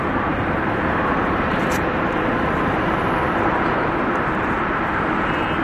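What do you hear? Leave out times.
Jet engines of a Boeing 787-8 airliner as it rolls out along the runway just after landing.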